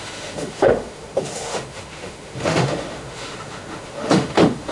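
Several short wooden knocks and rubs as a long wooden plank is shifted and pressed into place against the boat's moulds and the plank below.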